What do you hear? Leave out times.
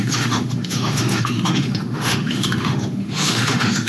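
Close-miked eating: irregular crunching, cracking and wet chewing of food, many short clicks and cracks one after another.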